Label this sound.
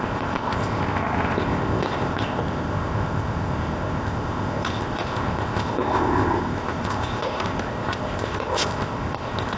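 tennis ball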